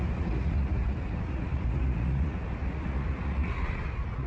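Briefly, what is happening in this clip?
Steady city road traffic, with motor scooters and cars running past close by.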